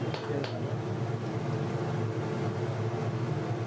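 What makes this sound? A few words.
machine hum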